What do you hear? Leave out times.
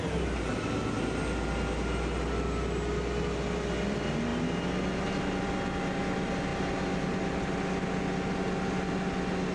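Karosa B961E articulated city bus heard from inside the passenger compartment while driving.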